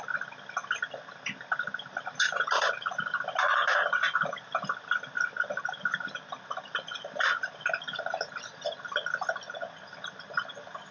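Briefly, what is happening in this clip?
Shrimp sizzling and crackling in a stainless steel wok as they are stirred with a plastic spatula.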